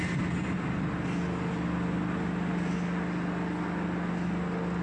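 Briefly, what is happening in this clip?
Electric-motor-driven steel wire shredder running with a steady low hum and drone.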